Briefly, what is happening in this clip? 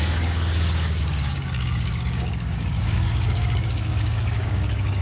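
Kubota tractor's diesel engine running loudly and steadily while it hauls sacks of harvested rice.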